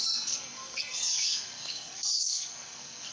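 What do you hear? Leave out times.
Aviary birds, lorikeets among them, calling in a dense, nearly unbroken chorus of short, high-pitched chirps.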